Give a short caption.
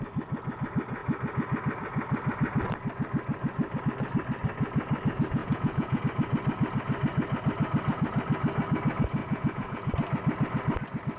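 The engine of a small outrigger fishing boat running steadily under way, a fast, even chugging.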